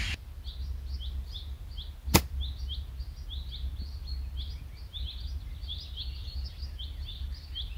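A single sharp click about two seconds in, a golf club striking the ball on a chip shot, over faint, rapid bird chirping.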